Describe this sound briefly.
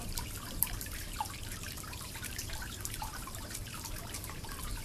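Shallow stream running over rocks, a steady babble of flowing water full of small gurgles and splashes.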